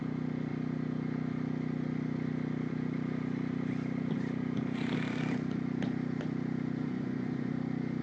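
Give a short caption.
An engine running at a steady, even hum.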